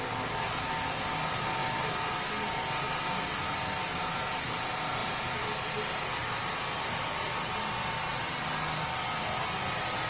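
Steady indoor room noise: an even hiss with a constant thin tone and a faint low murmur underneath, with no distinct event.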